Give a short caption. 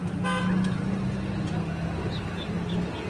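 Street traffic.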